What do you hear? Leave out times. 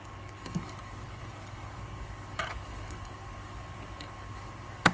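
A few faint, sharp clicks and taps of tweezers and small metal parts against an automatic watch movement held in a movement holder.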